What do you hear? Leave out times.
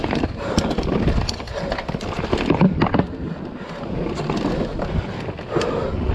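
Full-suspension mountain bike descending a dirt trail: tyres rumbling over the ground and the bike clattering over roots and rocks, with frequent sharp knocks.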